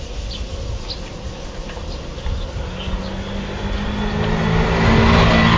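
A motor vehicle approaching and passing close. Its engine hum comes in about halfway and grows steadily louder into a rush of road noise near the end, over a low rumble.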